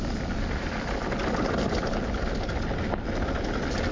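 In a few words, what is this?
vehicle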